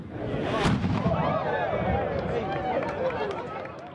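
A small ceremonial cannon fires once, a single sharp bang a little under a second in. Right after it, the watching crowd calls out and cheers.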